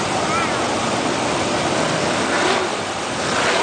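The V8 engines of a pack of 360 winged sprint cars running flat out around a dirt oval, a steady loud wash of engine noise as the cars pass. A faint voice sits underneath.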